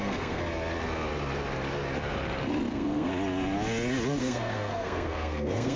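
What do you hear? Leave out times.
Motocross bike engine heard on board during a lap, its pitch climbing under throttle and falling off again several times.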